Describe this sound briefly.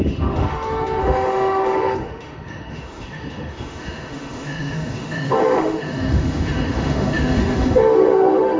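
Amtrak ACS-64 electric locomotive's air horn sounding three blasts.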